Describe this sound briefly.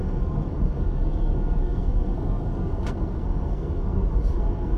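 Steady low rumble of a car's engine and tyres on a paved road, heard from inside the cabin while driving, with a few faint clicks.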